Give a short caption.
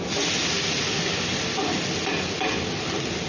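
Wooden and plastic spatulas knock and scrape against a nonstick pan as a thick semolina-and-potato pancake is flipped.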